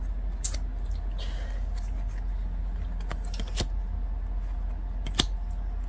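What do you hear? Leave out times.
Baseball cards being flipped through by hand, one at a time: a scatter of light, sharp clicks as card edges snap and slide against the stack, over a steady low hum.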